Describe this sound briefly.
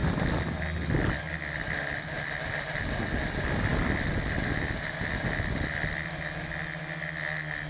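Small quadcopter's electric motors and propellers whirring steadily, heard close up from the craft itself.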